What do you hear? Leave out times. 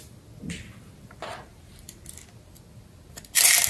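Small plastic containers being handled and opened by hand: lids clicking and snapping open and plastic rustling, in a run of short, sharp noises with a few longer scraping ones.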